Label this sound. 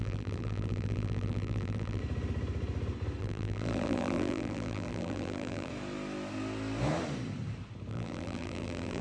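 dirt bike engine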